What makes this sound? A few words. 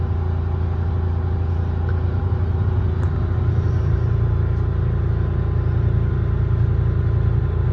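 machine hum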